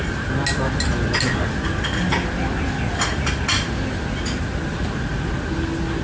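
Cutlery and tableware clinking at a breakfast table: a spoon against a ceramic bowl and plates, a handful of sharp, irregular clinks with the loudest just past the middle, over a steady background hum.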